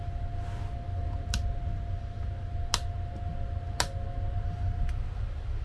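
Steady low rumble of the moving sleeper train, with four sharp clicks of the compartment's light switches being pressed as the room lights go off. A thin steady tone runs under it and stops a little past halfway.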